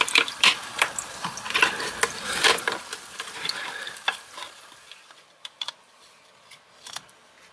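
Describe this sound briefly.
Liquid varnish sloshing in a plastic bucket.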